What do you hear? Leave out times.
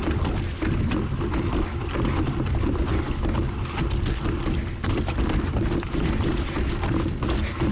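Mountain bike riding over a rough trail: wind rushing on the microphone over a steady rumble, with frequent rattling clicks.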